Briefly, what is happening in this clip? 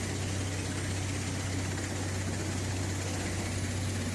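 Planalto PFP 600 x 800 forest wood chipper, a 505 hp machine, running steadily: a constant deep engine hum under a dense rushing noise, with a faint high whine that rises and falls slightly.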